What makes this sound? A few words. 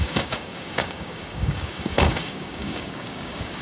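knocks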